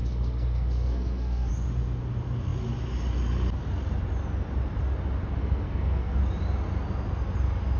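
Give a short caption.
Steady low engine rumble.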